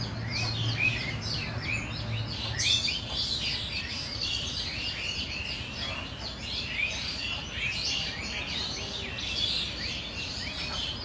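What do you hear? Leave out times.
Many small birds chirping continuously in rapid, high, short chirps.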